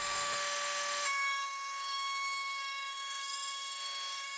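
Table-mounted router running steadily while a wooden strip is fed past the bit to cut a groove, a whine of several steady tones over the cutting noise. The tones shift about a second in.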